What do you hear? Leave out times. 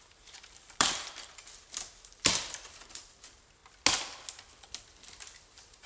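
Hatchet (Fiskars Norden N10) chopping into the trunk of a thin standing dead tree.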